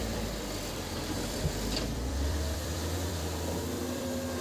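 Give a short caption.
Diesel engines of a crawler excavator and a wheel loader working heavy earth and rock, their low drone swelling and easing several times as they take load.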